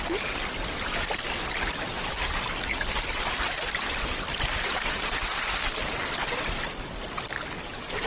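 Small wind-driven waves lapping and splashing in the shallows of a lake, with a low wind rumble on the microphone. One sharp click about halfway through.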